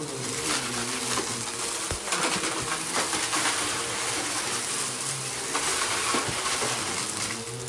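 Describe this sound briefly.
Bagless upright vacuum cleaner running on a carpet rug, sucking up a scattered dry debris mix with a steady motor whine and crackly crunching as bits rattle up into the bin. Its pitch dips and rises with each push and pull.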